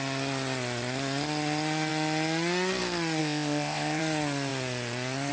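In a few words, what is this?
chainsaw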